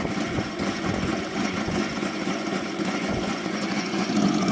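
OS Sirius 7 FR7-420 seven-cylinder radial model aircraft engine, converted to gasoline with CDI ignition, idling steadily at around 1,000 to 1,200 rpm after a burst of throttle. It grows a little louder near the end.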